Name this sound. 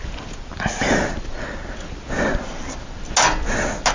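breathing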